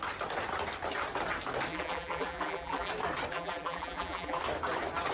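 Crowd of children applauding, a dense, steady patter of many hands clapping at once.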